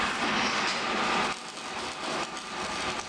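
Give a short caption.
MIG wire-feed arc welding crackling steadily as a steel mesh fence panel is welded.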